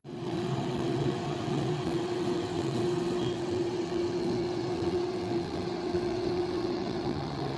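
Grove GMK6300L all-terrain crane driving along a road: a steady engine drone with a held tone over a haze of engine and road noise, the tone dropping away near the end.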